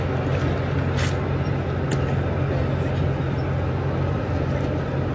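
Outdoor ambience: a steady low rumble with a few faint, sharp clicks.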